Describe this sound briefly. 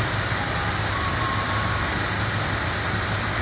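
Steady noise of a motor vehicle engine running, a low even hum under a constant hiss.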